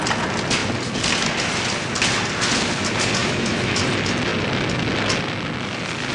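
Bricks and plaster debris falling and settling through a wrecked room: a dense crackling clatter of many small impacts.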